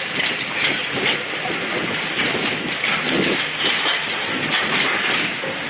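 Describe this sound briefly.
Brick and masonry cracking and clattering down as a hydraulic excavator's demolition grapple tears apart a brick wall, a continuous crunching rubble noise full of short knocks.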